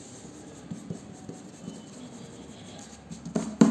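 Eraser rubbing out lines on a drawing, a faint scratchy rubbing, followed near the end by two quick knocks, the second louder.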